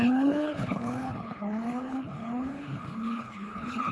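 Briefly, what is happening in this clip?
Nissan 350Z's V6 engine revving up again and again in quick surges while its rear tyres squeal and skid through a drift.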